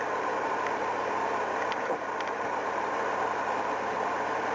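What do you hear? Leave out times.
Bell & Howell 16mm film projector running with a steady whir, with a few light clicks as plastic binder sleeves are handled.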